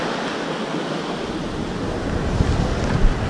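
Sea surf washing at the shoreline, with wind buffeting the microphone and rumbling more strongly from about halfway through.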